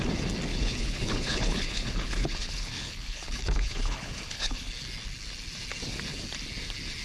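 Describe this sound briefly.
YT Capra enduro mountain bike descending a dirt forest trail: tyres rolling over dirt, roots and stones, with frequent knocks and rattles from the bike over bumps and wind rushing on the camera microphone.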